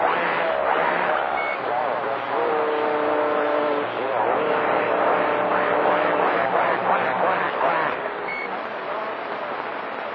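CB radio skip reception on channel 28: distant voices come and go, barely intelligible under heavy static hiss. There is a steady tone for a moment in the middle, and the signal fades to mostly static near the end.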